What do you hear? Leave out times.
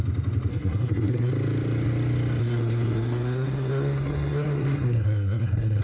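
Quad bike (ATV) engine running under the rider, its pitch falling and climbing again several times as the throttle is eased and opened.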